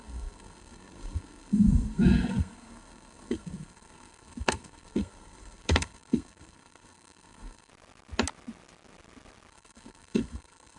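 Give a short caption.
Scattered computer mouse clicks, sharp and irregular, in a small room.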